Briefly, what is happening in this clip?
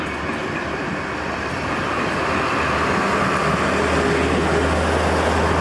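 Trains passing: an InterCity express rushing by at speed, with a rising roar of wheels on rail, a steady engine note and two brief high wheel squeals. Later a diesel train's engine drones low as it passes close below.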